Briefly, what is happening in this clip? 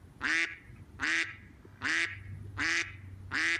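Duck quacking.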